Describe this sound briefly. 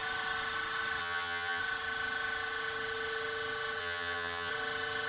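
Hydraulic press running with a steady machine whine of several even pitches as the ram slowly bears down and builds load on a tooth.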